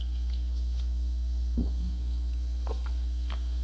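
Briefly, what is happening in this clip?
Close-miked chewing of a mouthful of double cheeseburger.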